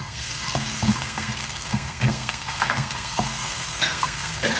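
Cubed raw chicken sizzling in hot oil in a non-stick wok, the hiss rising just after the start as the chicken goes in. A slotted spatula scrapes and knocks against the pan at irregular intervals as it stirs the pieces.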